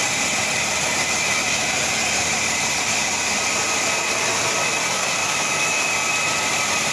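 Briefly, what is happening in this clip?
Cummins ISB 5.9L common-rail inline-six diesel idling steadily on a test run, with a steady high whine running along with it.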